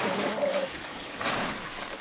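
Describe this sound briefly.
Dry cracked corn and bran being mixed by hand on a woven bamboo tray.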